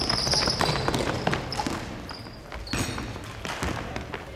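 A basketball being dribbled on a wooden gym floor, with players' footsteps and short high sneaker squeaks.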